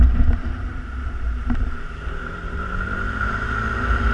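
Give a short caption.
Yamaha Xenter 150cc scooter's single-cylinder four-stroke engine running at riding speed under heavy wind rush on the helmet-mounted camera's microphone.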